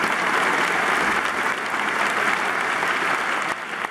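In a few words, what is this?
applause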